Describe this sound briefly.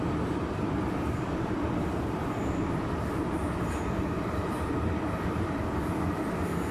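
MTR M-Train electric multiple unit running at speed through a tunnel, heard from inside the car: a loud, steady rumble of wheels on the track and the car's running gear.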